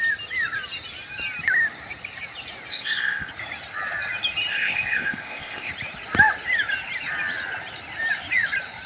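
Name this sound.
birds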